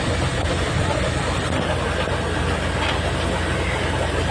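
Vehicle engine running steadily at low speed, a low hum throughout, with two short sharp knocks about a half and one and a half seconds in.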